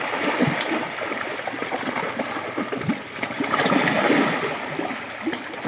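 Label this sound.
fish splashing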